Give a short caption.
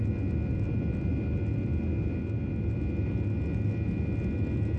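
An airliner's jet engines, heard from inside the cabin, spooling up to takeoff thrust.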